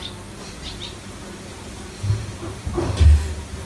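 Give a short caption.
Soft handling sounds as a plush toy pony's mane and plaiting bands are handled on a counter: a few light clicks.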